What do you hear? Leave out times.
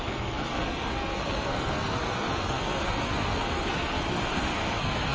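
Steady rush of a waterfall and creek water cascading over rocks.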